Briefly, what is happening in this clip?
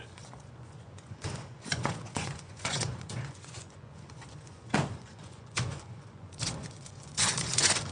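Topps Chrome baseball card pack wrappers being torn open and crinkled in short, separate rips and rustles.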